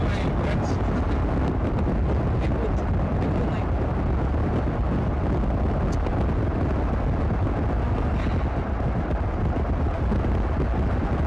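Wind buffeting hard on the microphone over road and engine noise from a moving car, a loud, steady rumble throughout.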